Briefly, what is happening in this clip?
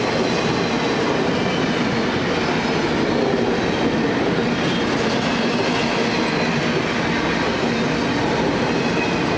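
Empty intermodal well cars of a long freight train rolling steadily past, their wheels running over the rails.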